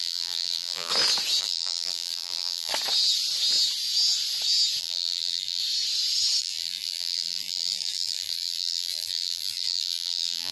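High-pitched insects buzzing steadily in pulsing waves, with a few short rustles.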